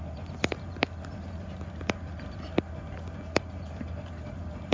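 Water slapping in the gap between a pontoon boat and a wooden dock: six sharp, irregular slaps over about five seconds, over a steady low hum.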